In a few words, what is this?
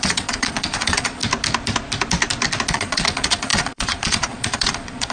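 clicking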